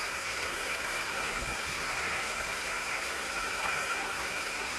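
Steady night-time wetland ambience: an unbroken chorus of insects holding several constant high pitches.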